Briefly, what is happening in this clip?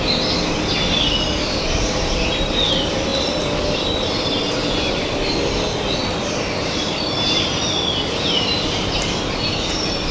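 Tropical forest ambience: many birds chirping and calling over a faint steady hum.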